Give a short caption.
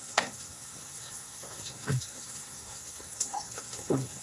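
Sliced bitter gourd (karela) frying in oil over high heat in a non-stick wok.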